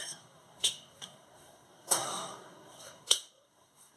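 Metal spoon clinking and knocking against a bowl while seasoned raw shrimp are mixed: about six separate sharp clinks, with a louder knock and short scrape about two seconds in.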